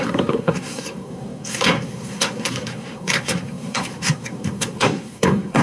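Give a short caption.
Irregular sharp knocks and metallic clacks of roofers handling and fastening aluminum shingle panels on a metal roof.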